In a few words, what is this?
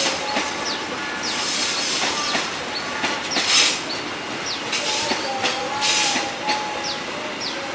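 passenger train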